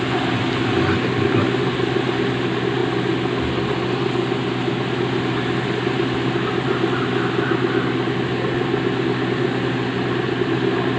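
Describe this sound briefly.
Small 5 V DC motor salvaged from a CD drive running steadily and turning a belt-driven disc past pickup coils, a continuous hum and whir of the homemade generator at work.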